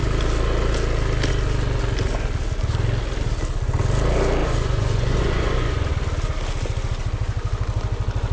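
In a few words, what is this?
motorcycle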